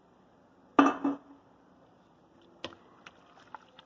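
Wooden spoon knocking against a cooking pot full of noodles and vegetables while stirring: one louder knock about a second in, then a few light clicks near the end.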